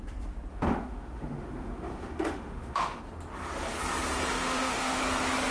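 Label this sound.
hair dryer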